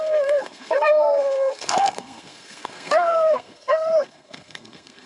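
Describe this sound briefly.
Beagles baying in about five drawn-out, howling calls, the voice of hounds working a rabbit's scent.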